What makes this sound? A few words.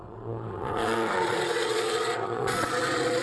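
car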